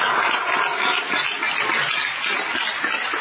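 Audience applause, the clapping thinning out and getting quieter as it dies away.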